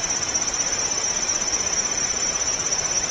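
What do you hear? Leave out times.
Insect chorus, a steady high-pitched trill with no pauses, over the even hiss of a trail camera's microphone.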